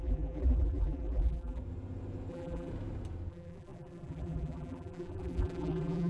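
Big-block Chevy V8 of a Pontiac Tempest hot rod pulling away at low speed, its note rising gradually as the car gathers speed, heard from inside the cabin. It runs cleaner on a new spark plug that replaced a fouled one.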